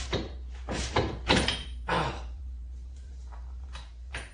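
Short, irregular clicks and rasps of a half-inch-drive ratchet and socket turning out a freshly broken-loose 21 mm brake caliper bolt, mostly in the first two seconds and again near the end.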